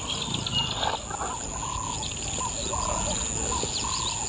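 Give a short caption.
Male lions growling low as they feed on a zebra carcass. Birds call over them again and again, with a steady high insect drone behind.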